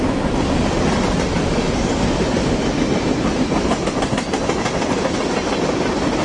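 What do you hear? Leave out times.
Freight train's cars rolling steadily past: boxcars, covered hoppers and tank cars, with a continuous rumble and the clickety-clack of steel wheels over the rail joints.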